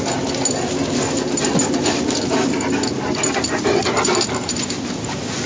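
A dog panting faintly, with light scuffling.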